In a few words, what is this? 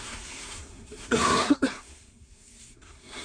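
cough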